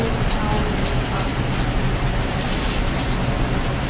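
Hot oil sizzling and crackling steadily around a piece of food shallow-frying in a small metal skillet.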